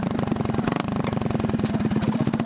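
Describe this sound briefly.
Small motorcycle engine idling steadily.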